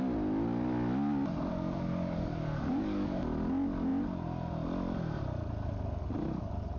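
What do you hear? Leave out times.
Yamaha WR250R's single-cylinder four-stroke engine, heard from on board as the bike is ridden off-road. The revs rise and fall again and again as the rider works the throttle.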